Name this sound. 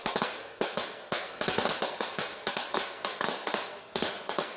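firecracker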